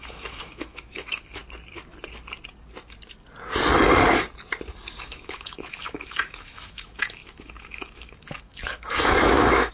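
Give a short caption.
Close-miked eating of a spicy hot pot with ramen noodles.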